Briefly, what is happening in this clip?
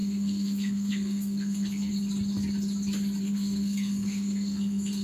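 Aquarium pump humming steadily at one low pitch, with faint, irregular small ticks over it.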